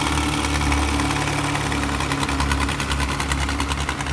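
Diesel tractor engines working under load, a Mahindra Arjun 605 among them, as a loaded trolley is pulled out of soft sand with a chain tow. The steady low engine note carries a rapid, even clatter that stands out more from about halfway.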